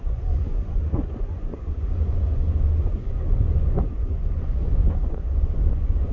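Wind buffeting the microphone on a ferry's open deck, a steady low rumble, cut off abruptly near the end.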